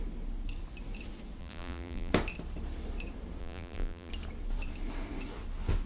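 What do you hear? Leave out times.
Wooden lace bobbins clicking against one another as they are handled and laid down on a lace pillow.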